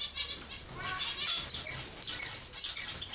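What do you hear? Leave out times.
A group of zebra finches calling: a busy, continuous chatter of short, overlapping chirps and beeps.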